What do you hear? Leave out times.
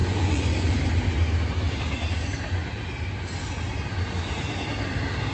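Florida East Coast freight train's autorack and intermodal cars rolling past on the rails.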